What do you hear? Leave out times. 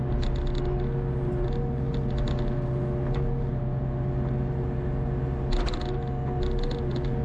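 Hitachi ZX48U mini excavator running under work: the diesel engine holds a steady hum and the hydraulics whine as the boom and bucket move.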